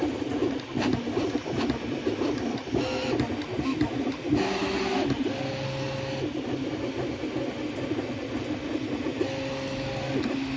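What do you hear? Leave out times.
Original Prusa Mini 3D printer's stepper motors running during a print: first a busy, fluttering buzz with a few ticks from quick short moves.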